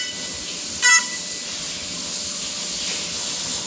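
Two short beeps about a second apart, the first longer, from the crashed FPV drone lying on the floor, over a steady hiss that cuts off near the end.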